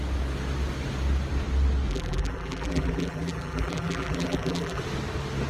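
Outboard motor of a small aluminium skiff running steadily under way, a low even drone over the rush of water.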